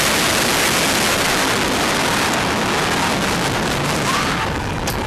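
Heavy wind buffeting on the microphone of a camera riding in a vehicle that is moving alongside a harness race, with engine and road rumble underneath, loud and steady. Near the end the noise eases a little.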